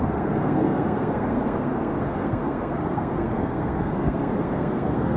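Steady outdoor urban background rumble of distant traffic, even throughout with no distinct events and no train passing.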